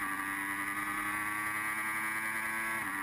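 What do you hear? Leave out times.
Sportbike engine at high revs heard from the onboard camera, with wind rush over the fairing.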